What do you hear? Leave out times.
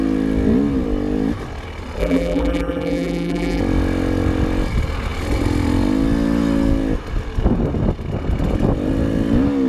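Dirt bike engine revving up and backing off again and again while being ridden, its pitch rising and falling with the throttle through the gears, with brief drops in sound as the throttle is closed.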